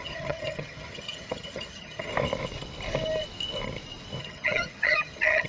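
Beagles baying on a rabbit's track: a few faint cries at first, then a quick string of short, loud bays starting about four and a half seconds in.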